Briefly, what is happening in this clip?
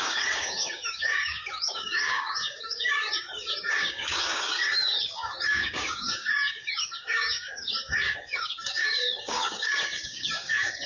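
Birds chirping: a dense run of short, quick chirps, with a few louder calls standing out now and then.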